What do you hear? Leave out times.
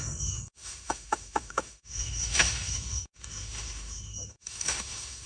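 Insects chirping in a steady, regularly pulsing high trill over a low rumble.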